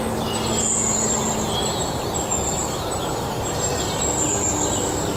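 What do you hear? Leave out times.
Small birds chirping and twittering.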